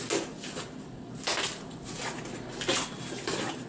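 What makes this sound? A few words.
slime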